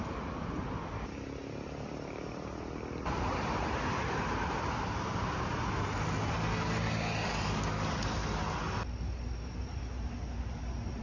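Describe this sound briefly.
Outdoor road traffic noise, a steady hum of passing cars with two vehicles swelling up and fading away. The background changes abruptly a few times.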